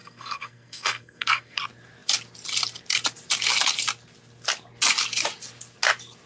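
Strands of Czech glass beads clicking and rattling as they are handled, pulled from tubs and laid in a tray, in irregular bursts of clicks and rustles.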